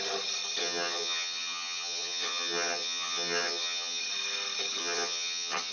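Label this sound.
mortiser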